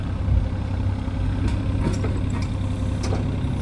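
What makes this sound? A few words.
excavator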